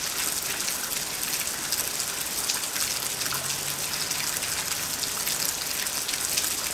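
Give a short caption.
Steady rain falling: a dense, even hiss with scattered sharp ticks of individual drops striking a surface.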